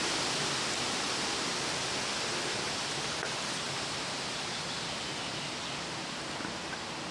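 Steady outdoor background hiss, with one sharp click a little past halfway.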